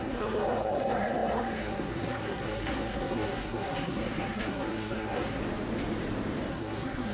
In the cutlery aisle of Zahner's Cash and Carry